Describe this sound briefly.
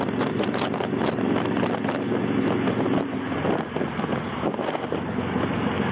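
Kawasaki Vulcan 800's V-twin engine running on the road through Vance & Hines Straight Shots pipes with the baffle plugs removed, with wind rushing over the microphone.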